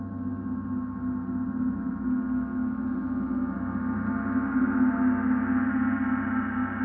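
Large suspended gong played with felt-headed mallets: a sustained wash of many overlapping tones over a strong low hum, with no distinct strikes, growing louder and brighter about halfway through.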